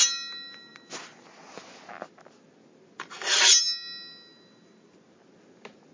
Heavy cleaver dragged across plastic cutting board
blade, metal, scabbard, swords, weapon